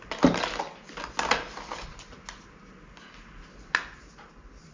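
Make-up items being handled on a table: a sharp click about half a second in, then a few lighter clicks and rustles.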